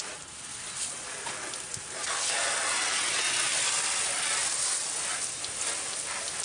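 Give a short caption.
Pressure-washer spray hitting the epoxy bottom of a J24 sailboat's hull, rinsing off an oxalic acid cleaning mix.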